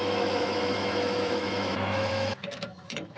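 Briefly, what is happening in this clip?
Metal lathe running with a steady hum as the tool cuts a metal workpiece.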